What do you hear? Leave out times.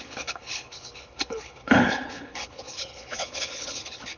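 Thin wooden propeller blades and a wooden hub handled on a workbench: light clicks and rubbing of wood on wood as a blade is slid into a slot in the hub.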